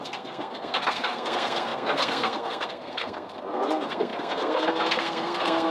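2004 Mitsubishi Lancer rally car's engine heard from inside the cabin at speed on gravel: the revs climb sharply about three and a half seconds in and then hold steady. Gravel clatters against the underbody throughout, as many short sharp ticks.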